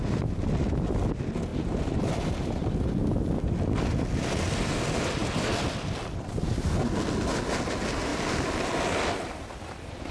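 Wind buffeting a GoPro's microphone at riding speed on a snowboard descent, over the hiss of the board sliding on snow. The rush eases shortly before the end.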